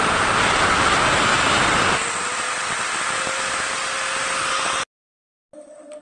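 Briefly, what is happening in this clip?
Hand-held angle grinder with a sanding disc grinding the edge of an aluminium door frame.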